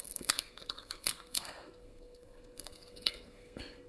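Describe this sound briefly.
Raw lobster shell being pulled apart and peeled by hand: irregular cracks, crackles and small clicks with rustling in between. A faint steady hum runs underneath.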